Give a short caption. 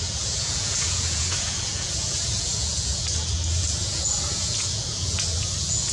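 Outdoor background ambience: a steady high hiss with a low rumble underneath that swells and fades, and scattered faint clicks and rustles. No calls from the monkeys.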